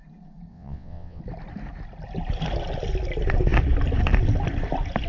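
Muffled underwater sloshing and gurgling of moving water, growing louder about two seconds in, with scattered sharp clicks and knocks.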